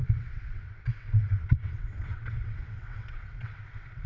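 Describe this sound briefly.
Ice hockey play heard from a helmet-mounted camera: a low, pulsing rumble of skating and movement on the microphone, with many sharp clacks of sticks, puck and boards.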